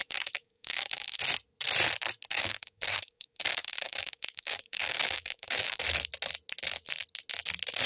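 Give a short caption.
Hook-and-loop fastener (Velcro) tape being peeled apart by hand, the fuzzy loop strip ripped off the rough hook strip in many short crunchy rips with brief pauses between them.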